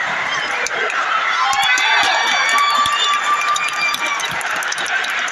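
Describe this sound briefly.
Hockey arena crowd noise during play: many voices talking and shouting at once in a large echoing hall.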